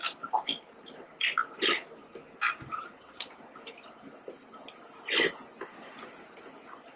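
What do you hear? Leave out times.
Close-up wet eating sounds of fruit jelly: a spoon scraping in a thin plastic cup, jelly squishing and being sucked off the spoon, and chewing, heard as scattered sharp wet clicks and smacks.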